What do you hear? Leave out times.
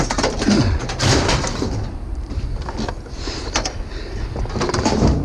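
Irregular knocks and clanks of scrap being handled, over a steady low rumble.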